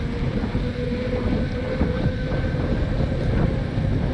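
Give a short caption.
Wind rushing over the microphone of a camera on a moving bicycle, with the rumble of tyres on asphalt.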